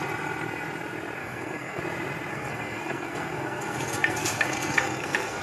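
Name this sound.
frying skimmer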